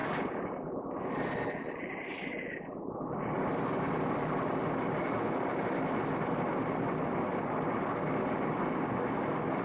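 A woman draws a deep breath in through her mouth as a freediving final breath, an audible hiss in two pushes over about three seconds. After that there is only a steady background hum.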